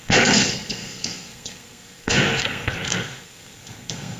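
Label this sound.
computer mouse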